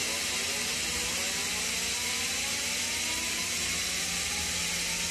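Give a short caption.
Mazak Integrex 100-IV ST CNC turn-mill lathe running under power: a steady mechanical hum with several fixed tones, broken by a few sharp clicks as the milling head moves.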